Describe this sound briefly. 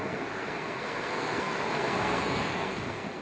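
Small waves breaking and washing up a beach.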